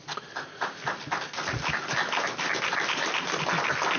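Audience applauding: a dense patter of many hands clapping that builds up over the few seconds. A single knock, like the microphone being bumped, comes right at the start.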